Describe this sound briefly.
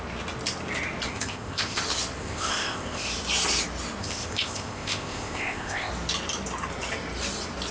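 Close-up eating sounds of braised monkfish with bean sprouts: wet chewing and slurping, with scattered sharp clicks.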